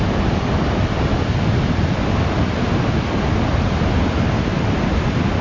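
Thoovanam waterfall in full flow, water pouring and rushing over rocks: a steady, even rush of water noise.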